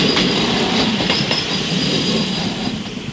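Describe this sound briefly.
Koleje Dolnośląskie SA135 diesel railcar approaching and passing close by, its wheels clacking over rail joints and switches. The sound grows louder.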